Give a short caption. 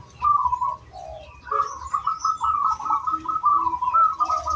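Zebra dove (perkutut) cooing. It repeats phrases of quick, staccato coo notes, all at about the same pitch, with short pauses between phrases.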